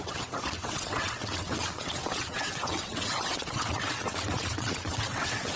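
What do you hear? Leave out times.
Pack burros' hooves clopping on asphalt as they walk, a dense run of clicks that keeps on steadily.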